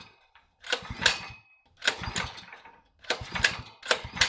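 Predator 212cc single-cylinder engine being pull-started: five quick yanks of the recoil starter, about one a second, each one cranking the engine over through a few compression strokes without it catching.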